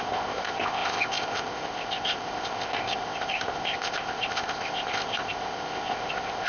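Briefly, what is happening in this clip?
A small flock of chickens clucking softly as they feed, with many short calls and scattered light taps.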